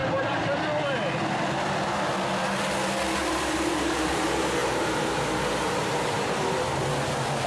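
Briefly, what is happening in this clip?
A field of Super Late Model dirt-track race cars, their V8 engines running hard together on a restart.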